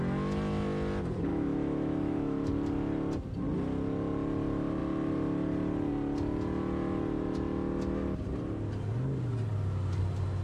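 Off-road race vehicle's engine heard from inside the cockpit, pulling at moderate revs with sharp pitch drops about one and three seconds in as the throttle is lifted or a gear changes. About eight seconds in it falls to a low steady idle as the vehicle slows to a crawl.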